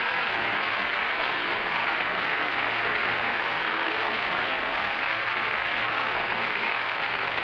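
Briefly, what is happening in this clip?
Studio audience applauding steadily.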